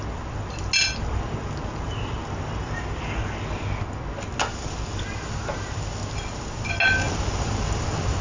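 Scallion pancake frying in oil in a nonstick pan with a low, steady sizzle. Chopsticks knock sharply against the pan twice, about half a second in and again near the end, each knock ringing briefly, with a fainter click in between as the pancake is turned over.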